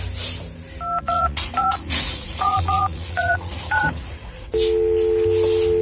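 Touch-tone beeps from a mobile phone keypad as a number is dialled: seven short beeps over about three seconds. Then a steady two-note phone tone lasts about a second and a half near the end.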